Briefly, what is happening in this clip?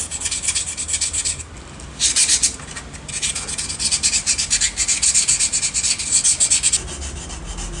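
Sandpaper rubbed by hand in quick back-and-forth strokes over the cast-aluminium housing of a 1950s Wen All-Saw jigsaw.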